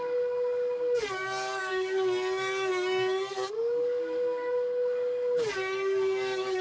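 Benchtop thickness planer running with a high, steady whine that drops in pitch and turns harsh as a glued-up pallet-wood panel feeds through the cutterhead. This happens twice, from about a second in and again from about five and a half seconds in, and the pitch climbs back to the free-running whine in between.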